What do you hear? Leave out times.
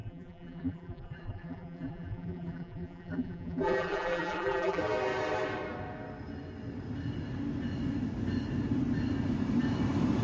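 Locomotive air horn giving a short blast.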